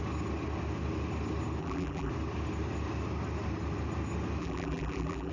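Dando Terrier drilling rig and its track-mounted air compressor running while air-drilling at an angle into the ground: a loud, steady mechanical din with an even low pulsing about five times a second.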